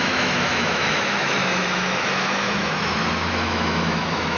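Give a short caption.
Supercharged V8 of a 2006 Ford Mustang running on a chassis dyno, with a high whine over the engine.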